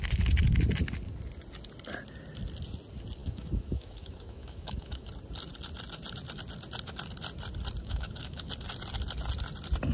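Plastic food packaging being handled: irregular crinkling and rustling that gets denser in the second half, with a brief low rumble about half a second in.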